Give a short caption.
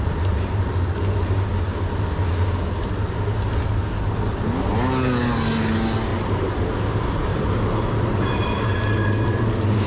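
City road traffic rumbling steadily.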